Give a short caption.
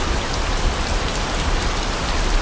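Steady rain falling, a dense hiss speckled with individual drops.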